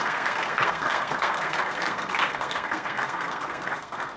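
Audience applauding, a dense patter of many hands clapping that thins out and fades near the end.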